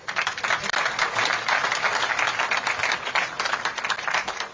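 Audience applauding, starting suddenly and dying away near the end into a few last claps.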